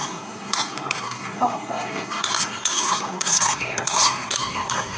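Spoon clinking and scraping against a plate while scooping up rice, in an irregular run of sharp clicks and scrapes.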